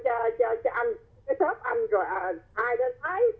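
Speech only: a voice talking over a telephone line, thin and narrow-sounding.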